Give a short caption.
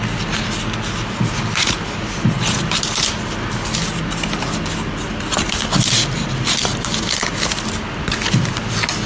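Paper leaflets and a thin cardboard sleeve from a smartphone box being handled and flipped through.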